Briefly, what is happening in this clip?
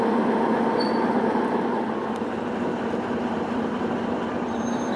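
Small diesel shunting locomotive running at low speed, a steady engine hum with held tones that slowly fades as it moves away.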